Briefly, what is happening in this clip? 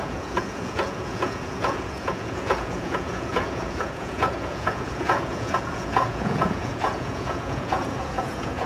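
Steam-hauled passenger train crossing an iron arch bridge, its wheels clicking steadily over the rail joints.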